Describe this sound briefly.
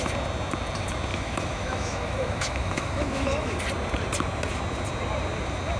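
Tennis balls struck by racquets and bouncing on a hard court during play, heard as scattered sharp pops.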